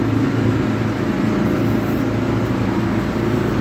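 Steady low hum of nearby road traffic and vehicle engines.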